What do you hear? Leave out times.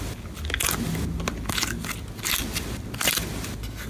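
Slime being pressed, peeled out of a plastic mold and squeezed by hand, giving irregular sharp clicks and pops.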